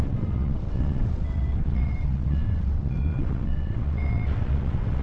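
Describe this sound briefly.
Paragliding variometer sounding its climb tone.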